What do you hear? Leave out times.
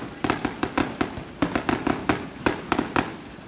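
Fireworks display: aerial shells launching and bursting in a dense, rapid string of bangs and crackles.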